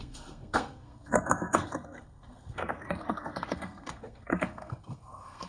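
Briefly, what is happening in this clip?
Irregular knocks and thuds.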